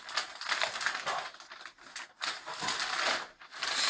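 Paper bag rustling and crinkling in irregular crackles as a cat shifts and scrambles inside it and climbs out.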